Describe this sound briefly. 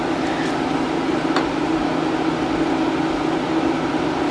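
Steady mechanical hum with a constant low tone, like a running fan or appliance.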